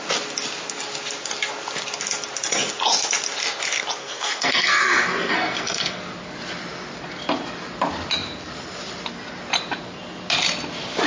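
Metal clinks and rattles from a spanner and the loose motorcycle drive chain as the rear sprocket assembly is handled: scattered sharp clicks, with a longer rattling rush about four and a half seconds in.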